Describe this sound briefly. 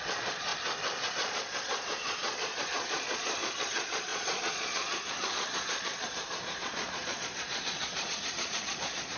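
Steam locomotive pulling a passenger train away under power.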